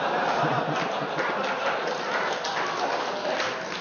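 Comedy club audience laughing and clapping after a punchline, dying down toward the end.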